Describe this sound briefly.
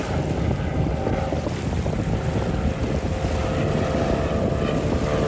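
Single-engine floatplane flying past low, its propeller and piston engine drone growing steadily louder as it comes closer, with wind on the microphone.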